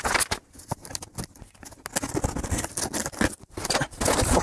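Cardboard shipping boxes being handled: irregular rustling, scraping and small knocks of cardboard flaps and sides.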